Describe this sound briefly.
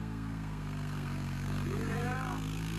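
Honda 350 4x4 ATV's single-cylinder engine driving through mud, its pitch dipping and rising with the throttle.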